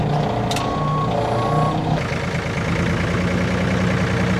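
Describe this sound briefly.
Forklift engine running under load, its note rising and falling several times as it lifts and moves bulka bags of wheat.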